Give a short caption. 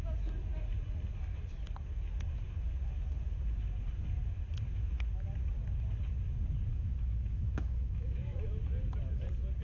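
Steady low rumble of wind buffeting the microphone, with faint voices calling from the field at times and a few short, sharp clicks.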